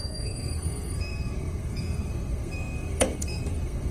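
A single sharp snap of a spot welder firing about three seconds in, welding the shim of a vibrating wire strain gauge to the steel. A faint high-pitched steady tone runs during the first second.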